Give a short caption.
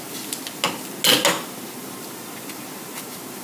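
Hands handling an inked foam printing plate on a wooden worktable: soft rustling and scraping.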